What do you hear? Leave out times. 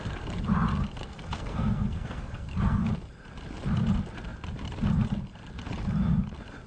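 Mountain bike ridden at race speed down a rough downhill trail.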